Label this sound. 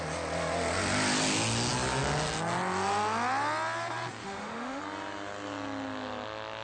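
motorcycle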